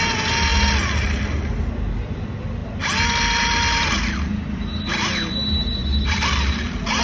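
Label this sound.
electric motor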